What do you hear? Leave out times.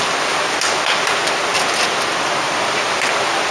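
Steady rushing hiss of a stream flowing through a rocky gorge.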